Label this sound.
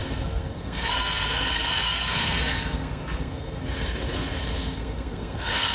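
breathing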